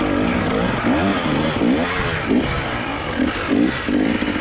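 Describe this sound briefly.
KTM enduro motorcycle engine running at low speed, its revs rising and falling in frequent short blips as the bike is ridden slowly down a rocky gully, heard from the rider's helmet.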